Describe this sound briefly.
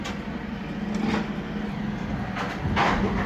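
A Dennis refuse collection lorry running with a steady hum, with several clattering bangs as wheelie bins are handled and emptied.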